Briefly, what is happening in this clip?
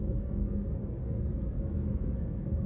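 Steady low rumble of a car driving along a country road, tyre and engine noise heard from inside the cabin, with a few faint clicks here and there.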